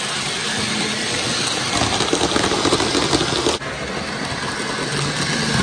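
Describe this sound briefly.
Bachmann Chuggington Wilson electric model train running on the track: a steady motor hum with a fine rattle of wheels and freight cars on the rails.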